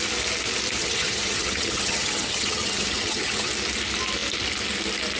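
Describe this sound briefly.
A tempering of seeds, dal, garlic, ginger, curry leaves and green chillies sizzling steadily in hot oil in a kadai, with many small crackling pops.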